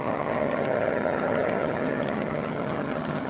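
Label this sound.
model train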